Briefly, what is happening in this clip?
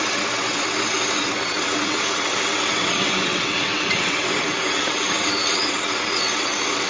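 Hot air rework station blowing a steady hiss with a faint fan hum, turned up to more heat than usual while it heats a burnt chip on a circuit board that is not yet loosening.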